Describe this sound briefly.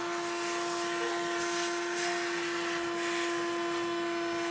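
A Ridgid NXT wet/dry shop vac running and sucking ash out of a pellet grill.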